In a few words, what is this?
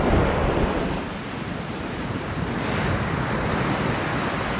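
ocean waves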